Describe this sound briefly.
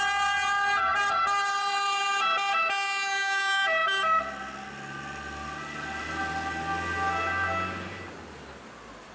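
Italian fire engine siren sounding loud and steady, with brief breaks in its tones.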